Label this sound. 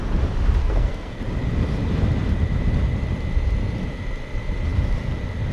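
wind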